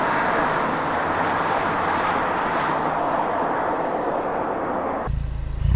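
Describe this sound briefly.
Ford Bronco's 2.3 L EcoBoost turbocharged four-cylinder pulling away from a standstill at wide-open throttle, several times in a row: each run climbs in pitch, dips at an upshift and climbs again as the truck drives off. The runs are heard through the stock exhaust and through a Fast Intentions axle-back exhaust.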